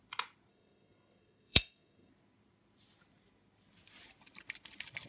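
A plastic glow stick being bent to snap its inner glass vial: two small cracks, then one sharp, loud crack a little over a second in. Near the end comes a rapid, scratchy rattling as the activated stick is shaken to mix its chemicals.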